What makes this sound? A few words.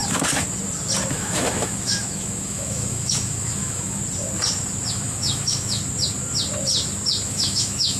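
kitten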